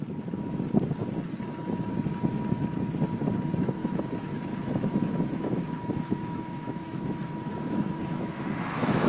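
Wind rushing over the microphone of a camera carried on a moving bicycle, a steady low rumble with a faint steady tone through the middle. Near the end the rushing grows louder and hissier.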